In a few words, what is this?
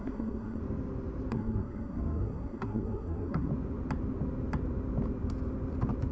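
computer keyboard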